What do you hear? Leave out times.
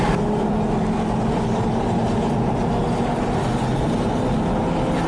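Lamborghini Gallardo Superleggera's V10 on an aftermarket LOC exhaust, pulling hard.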